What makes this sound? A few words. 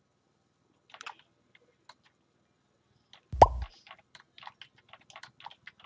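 chat notification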